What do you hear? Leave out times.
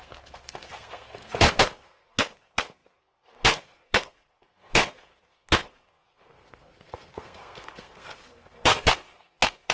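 Pistol shots fired rapidly in a practical shooting stage.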